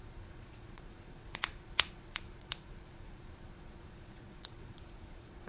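Fingernails squeezing the gel pimples of a silicone pimple-popping toy, making a quick run of about five sharp little clicks and pops around one and a half seconds in as a pimple bursts, then one fainter click later on.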